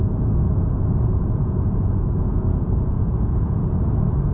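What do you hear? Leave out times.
Steady low rumble of a car cruising at freeway speed: tyre and engine noise that keeps an even level throughout.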